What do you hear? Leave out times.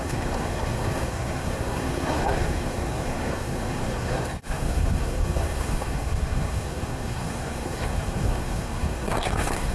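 Choppy water lapping and splashing around a small model outrigger sailing canoe as it moves, a steady rushing wash.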